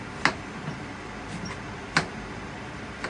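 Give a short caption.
Kitchen knife cutting eggplant into pieces on a plastic cutting board.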